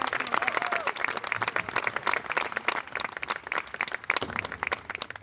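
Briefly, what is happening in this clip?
Audience applauding.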